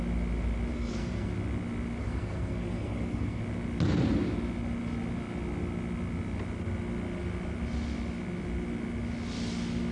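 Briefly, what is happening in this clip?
Steady low hum of room and recording noise.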